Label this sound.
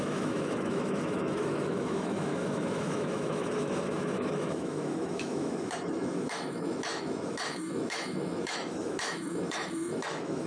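hammer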